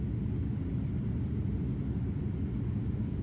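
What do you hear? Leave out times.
Steady low rumble of engine and airflow noise inside the cabin of a Boeing 787-8 in flight.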